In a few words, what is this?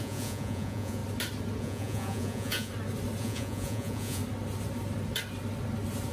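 wok spatula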